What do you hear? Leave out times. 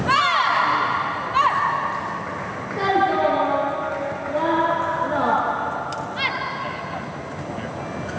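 Voices calling out and talking in a badminton hall.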